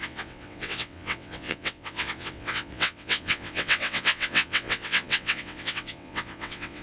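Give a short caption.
Metal spoons scraping and clicking against a metal sheet pan as seasoned raw chicken pieces and sliced peppers are pushed about and spread out: a rapid, irregular run of short clicks and scrapes.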